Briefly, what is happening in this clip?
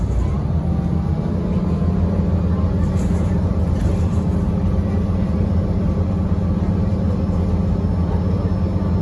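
A 2017 Gillig BRT transit bus's engine heard from inside the passenger cabin, running steadily under power with a low, even engine note.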